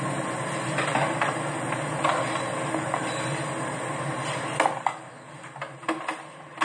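Steady whirring hiss of a hair dryer blowing hot air, which drops away about four and a half seconds in, followed by several light clicks and knocks.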